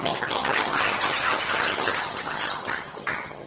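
Audience applauding, the clapping dying away about three seconds in.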